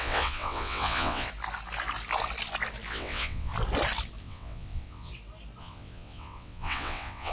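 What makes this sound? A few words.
water splashing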